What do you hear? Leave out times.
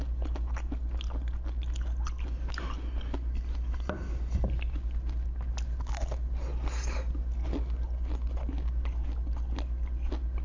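Frozen basil-seed ice being bitten and chewed: many sharp, crisp crunches one after another, over a steady low hum.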